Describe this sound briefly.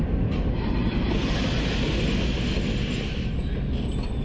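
Pakistan Railways diesel locomotive drawing a passenger train into the station: a low engine and wheel rumble that grows steadily louder as it nears, with clicks of wheels over rail joints.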